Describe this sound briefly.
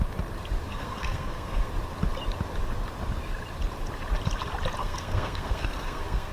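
Calm surf water sloshing and lapping around a wading angler, with scattered small ticks and splashes.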